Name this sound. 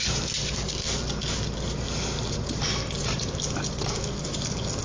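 skunk eating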